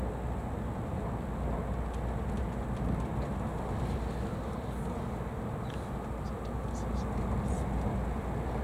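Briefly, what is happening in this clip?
Passenger-cabin noise of an N700-series Shinkansen running on elevated track: a steady low rumble.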